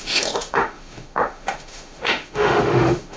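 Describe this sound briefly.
Handling noises on a workbench: a handful of knocks and rubbing or sliding sounds.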